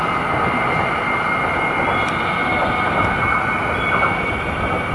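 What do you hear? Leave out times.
A JR Shikoku 8600 series electric limited express accelerating away. Its traction-motor whine climbs steadily in pitch while the train's sound fades with distance.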